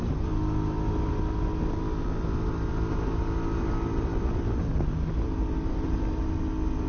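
Engine of a 1982 Honda Silver Wing, a 500 cc 80-degree V-twin, running steadily at highway cruising speed, with wind rushing over the microphone. The engine note dips briefly about five seconds in, then steadies again.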